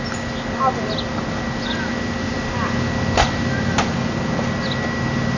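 RipStick caster board rolling on a concrete driveway, with one sharp click a little over halfway through.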